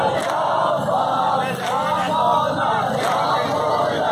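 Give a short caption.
A large crowd of Shia mourners chanting a lament in unison, with rhythmic matam, hands beating on chests, keeping the beat.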